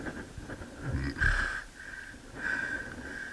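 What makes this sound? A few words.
breathing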